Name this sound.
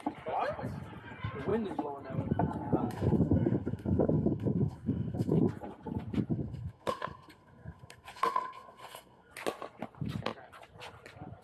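pickleball paddle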